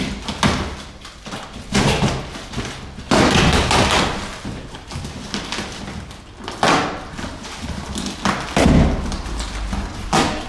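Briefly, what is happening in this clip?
Cardboard and bubble-wrap packaging being cut open with a knife and pulled away by hand: irregular spells of rustling, crinkling and tearing.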